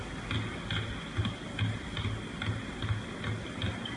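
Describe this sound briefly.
Two basketballs dribbled on a hardwood court.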